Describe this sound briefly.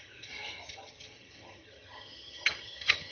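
Sharp light clicks and knocks of painting tools being handled on the table.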